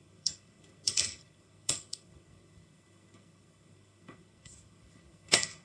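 Plastic screen bezel of a ThinkPad X240 laptop being pressed back onto the lid, its clips snapping into place in about five sharp clicks spread out over a few seconds.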